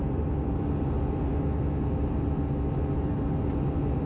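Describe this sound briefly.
Steady cabin drone of an Airbus A320-214 in flight, heard from a window seat: the noise of its CFM56-5B turbofan engines and the air around the fuselage, with a few steady tones running through it.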